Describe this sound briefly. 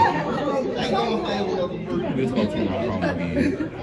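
Overlapping chatter of several people talking at once in a large hall, with no single voice standing out.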